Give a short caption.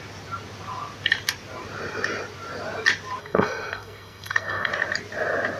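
Plastic Rubik's cube pieces clicking and knocking as they are handled and pressed back into the disassembled cube.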